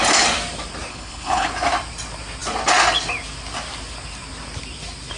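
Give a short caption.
A dog crunching and chewing fish bones.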